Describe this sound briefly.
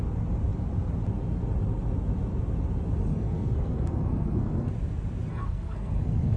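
Road and engine noise inside a moving taxi's cabin.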